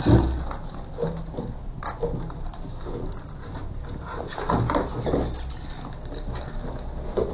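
Cats and kittens eating dry kibble off plates: irregular crunches and small clicks, with a few louder thumps and rustles of the phone being handled close by.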